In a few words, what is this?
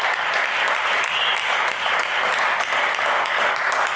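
audience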